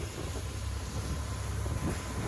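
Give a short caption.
Longtail boat's engine running steadily at speed, a loud low drone, mixed with wind buffeting the microphone and water rushing along the hull.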